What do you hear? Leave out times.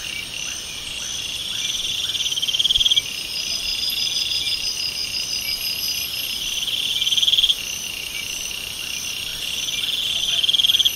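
Insects chirping in a steady chorus.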